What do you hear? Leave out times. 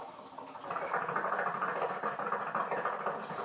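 Water bubbling in the bases of a Kaya PNX 660 V2 and an SKS 650 hookah as both are drawn on, during the first pulls of a session.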